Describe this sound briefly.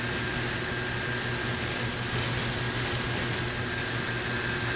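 Electric motor and propeller of a Multiplex Moviestar RC plane, heard close up from the camera on board.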